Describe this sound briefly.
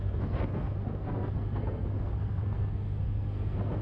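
Honda Click 125i scooter's single-cylinder engine droning steadily under load on a steep climb with a passenger aboard, easing briefly a little after the two-thirds mark. Heavy wind noise buffets the microphone throughout.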